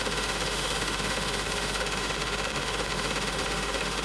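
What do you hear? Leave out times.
Steady mechanical hum with hiss that never changes, the running noise of a Super 8 film transfer rather than any sound from the scene.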